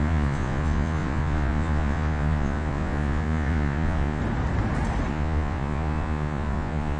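City street ambience: a steady rumble of passing road traffic.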